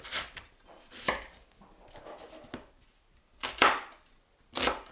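Chef's knife chopping through carrot and then onion onto a wooden cutting board: single sharp knife strikes, about five, roughly a second apart.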